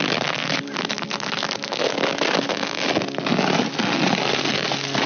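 Plastic wrap on a round hay bale crinkling and crackling as it is slit with a knife and peeled back by hand, a dense run of crackles with a short break about half a second in.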